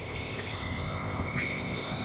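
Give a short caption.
An articulated Haizhu line tram passing close by.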